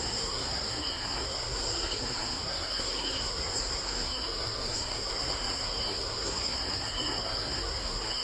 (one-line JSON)
{"title": "Tapaw Farm, 達仁鄉台東縣 - Late night in the mountains", "date": "2018-04-06 01:59:00", "description": "Late night in the mountains, Bird cry, Insect noise, Stream sound", "latitude": "22.45", "longitude": "120.85", "altitude": "253", "timezone": "Asia/Taipei"}